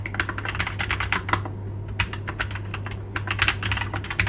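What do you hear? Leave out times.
Typing on a NuPhy Air96 low-profile mechanical keyboard with Gateron x NuPhy Low-profile 2.0 Daisy linear switches and nSA doubleshot PBT keycaps: quick runs of keystrokes broken by several brief pauses.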